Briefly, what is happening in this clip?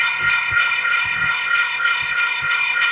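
Horn of a Union Pacific GP40N diesel locomotive, a chord of several notes, sounded as the train approaches: long, long, short, long, the grade-crossing signal.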